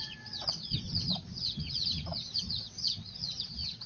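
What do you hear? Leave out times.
A brood of baby chicks peeping continuously, many short, high, falling-pitch peeps overlapping.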